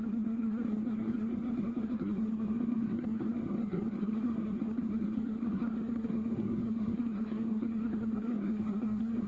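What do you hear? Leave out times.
Wind and road rumble on the microphone of a camera riding on a bicycle along a paved path.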